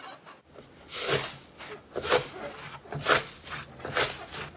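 Hands squishing and pressing soft, fluffy slime in a bowl, giving wet squelching pops about once a second, starting about a second in.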